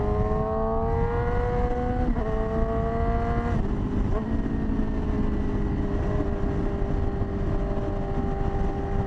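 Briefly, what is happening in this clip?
Yamaha R6 inline-four with an SC Project aftermarket exhaust, under way. Its revs climb and drop sharply at gear changes several times, fall away as the throttle eases.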